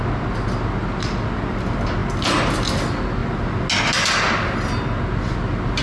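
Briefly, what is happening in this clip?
Metal scaffold parts clanking and scraping now and then as they are handled on a loaded cart, about eight knocks, some ringing on in a large concrete hall, over a steady low hum.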